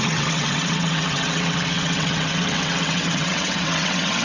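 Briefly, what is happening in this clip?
Farmall M tractor's four-cylinder engine running steadily under load as it pulls a weight sled, its note holding an even pitch throughout.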